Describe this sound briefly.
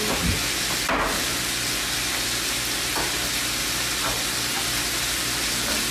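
Bacon strips sizzling steadily in a frying pan, with a few sharp clicks over the sizzle.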